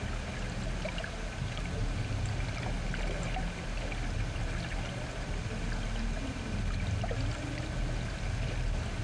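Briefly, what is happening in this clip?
Underwater ambience heard through a GoPro's waterproof housing: a steady low rumble of moving water and distant harbour traffic, with faint scattered ticks.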